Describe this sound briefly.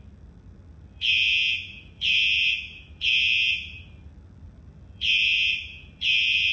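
A school fire alarm sounding the temporal-three evacuation signal.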